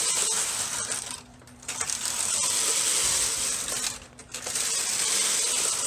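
Brother KH-260 bulky knitting machine carriage pushed across the needle bed three times, knitting three rows of two-colour Fair Isle pattern. Each pass is a loud, steady rattling rush, with a brief pause between passes about one and a half seconds in and again at about four and a half seconds.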